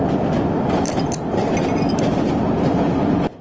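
Train running on the rails: a steady rumbling clickety-clack that cuts off suddenly about three seconds in.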